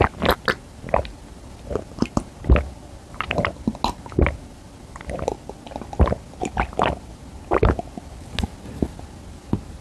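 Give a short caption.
Close-miked eating sounds.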